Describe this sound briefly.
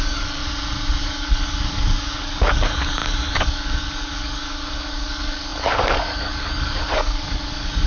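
Wind buffeting the microphone in gusts, over a steady low hum, with scattered clicks and knocks.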